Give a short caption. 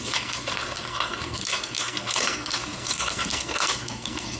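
Powdered starch being poured from a box into a cast iron skillet.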